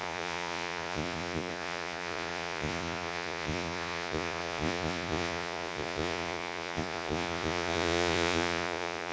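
Fireworks display: a dense, continuous crackle with frequent sharp bangs as shells burst overhead. The noise swells about seven and a half seconds in.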